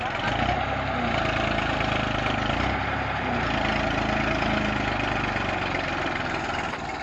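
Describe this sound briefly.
Massey Ferguson tractor's diesel engine running steadily while the tractor is stuck in soft sandy ground.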